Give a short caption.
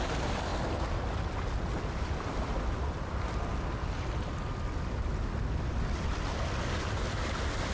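Ocean surf washing over and around the rocks of a jetty, surging several times as waves break, over a low rumble of wind on the microphone.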